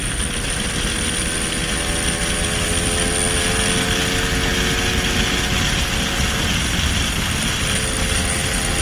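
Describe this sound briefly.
A 1966 Lambretta SX scooter's two-stroke single-cylinder engine, fitted with a 225 Mugello kit, running at road speed. Its pitch rises and falls a few times as the rider opens and eases the throttle, under heavy wind rumble on the microphone.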